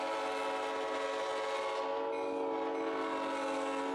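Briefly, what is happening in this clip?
Nathan AirChime M5 air horn on an EMD SD40M-2 diesel locomotive sounding a grade-crossing warning: a short blast.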